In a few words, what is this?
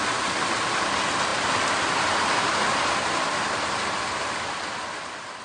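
rain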